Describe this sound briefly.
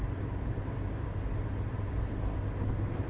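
Steady low rumble with a faint constant hum over it, unchanging throughout.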